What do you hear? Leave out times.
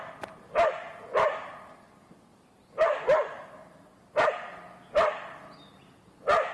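A Siberian Husky mix (Ausky) barking at a deer: about a dozen loud, sharp barks, singly and in quick pairs at uneven gaps, each trailing off in an echo.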